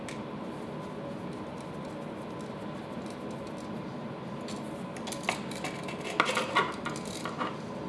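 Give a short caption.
Small metallic clicks and clinks of a screwdriver and wires against a duplex electrical receptacle as its terminal screws are worked to hook up the wires.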